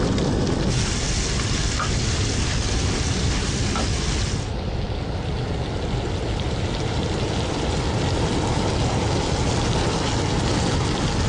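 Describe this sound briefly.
Mushroom pieces sizzling steadily as they fry in a stainless steel frying pan on a camp stove.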